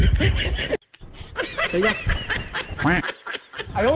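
Laughter in quick repeated bursts, with a short break about a second in.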